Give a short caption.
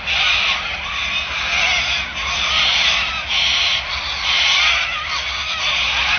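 A large flock of corellas screeching and squawking without a break, many harsh calls overlapping.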